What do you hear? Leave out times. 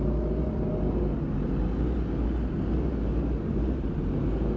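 Honda CBR1000RR-R Fireblade SP's inline-four engine idling steadily through an SC Project exhaust with the catalytic converter deleted, a loud, even rumble.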